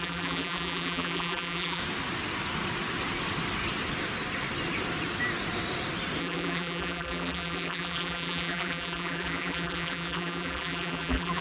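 Steady, faint outdoor ambient hiss with a few faint high chirps and soft ticks.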